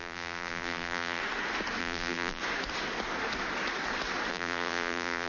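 Sustained applause from a hall full of deputies: a steady dense clatter of many hands clapping, easing off near the end. It greets the adoption of a resolution in a parliamentary vote.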